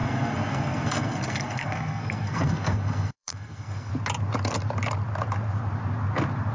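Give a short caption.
Handling noise as someone climbs out of a parked car: scattered clicks and knocks.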